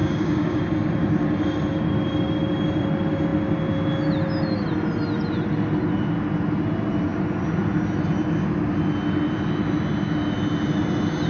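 Electric ducted fan of a Dynam Turbojet 550 RC jet in flight overhead: a steady whine over a hum. The whine steps slightly down in pitch about four and a half seconds in.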